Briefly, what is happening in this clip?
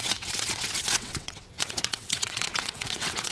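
Plastic packaging crinkling as it is handled and pulled open by hand.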